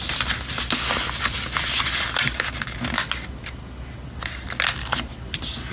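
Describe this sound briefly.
A sheet of origami paper being folded and creased by hand: rustling and crinkling in several bursts, with sharp crisp snaps as the creases are pressed down.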